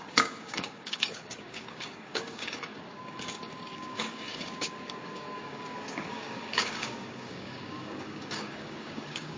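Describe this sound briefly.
Kick scooter tricks on concrete: a run of clattering metal knocks and clicks as the scooter's deck and wheels hit the ground.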